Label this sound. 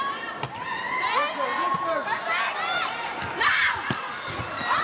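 sneaker squeak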